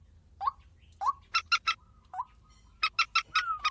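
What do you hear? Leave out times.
Common moorhen calling.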